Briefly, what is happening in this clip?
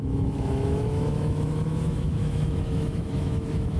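Motorcycle engine running while riding, its pitch slowly rising and falling with the throttle, over steady wind and road rumble. The rider says this bike has a problem and is running short of power.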